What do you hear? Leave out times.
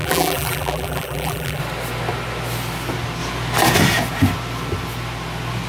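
Handling knocks as small hard objects are picked up and set down on a hard surface.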